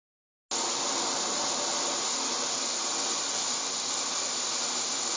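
Mirable shower head spraying in straight-stream mode, a steady hiss of water pouring into a bathtub that starts abruptly about half a second in.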